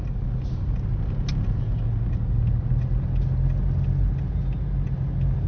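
Steady low engine and road rumble heard from inside a car in slow city traffic, with faint light clicks now and then.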